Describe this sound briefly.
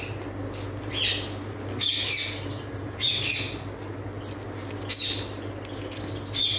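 Alexandrine parakeet giving a string of short, high calls, loose clusters of two or three with short gaps between them.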